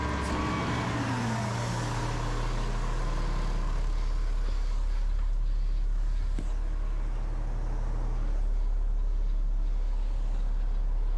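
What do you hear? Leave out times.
Roll-off garbage truck's diesel engine running steadily, heard inside the cab.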